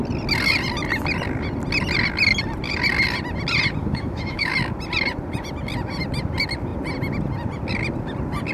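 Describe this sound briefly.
A flock of elegant terns calling.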